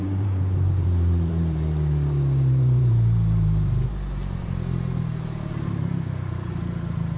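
Honda Civic Type R's turbocharged four-cylinder engine as the car drives up. The engine note sinks in pitch, drops a little in level about three and a half seconds in, then runs steadily as the car slows.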